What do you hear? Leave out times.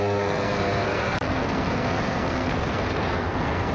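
Ultralight trike's engine and pusher propeller running steadily at climb power just after takeoff.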